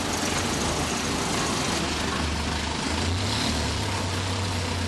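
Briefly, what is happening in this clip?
Engine of a small Brookville industrial locomotive running steadily, heard from inside its cab as the locomotive travels along the track.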